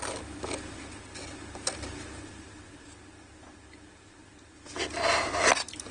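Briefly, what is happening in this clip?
Tiny knife tapping and scraping on a miniature wooden cutting board as something is chopped fine, in sharp irregular clicks.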